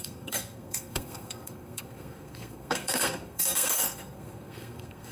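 Metal clicks and clinks of a wrench snugging down the arbor nut on a stacked dado blade set on a table saw. A few louder metal clatters come about two and a half to three and a half seconds in.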